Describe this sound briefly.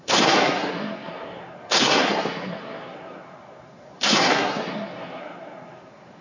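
SKS-based 7.62mm bullpup rifle firing about sixteen single semi-automatic shots at uneven intervals.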